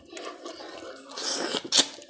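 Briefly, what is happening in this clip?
A person chewing chicken curry and roti with wet, open-mouthed smacking and clicking, in quick irregular bursts.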